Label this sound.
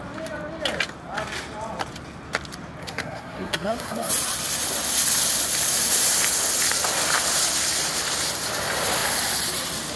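plastic flakes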